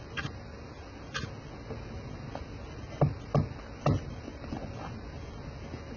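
A paintbrush knocks three times in quick succession against a bowl as it is dipped and worked in the wash. Faint light ticks from the brush touching the work come before the knocks.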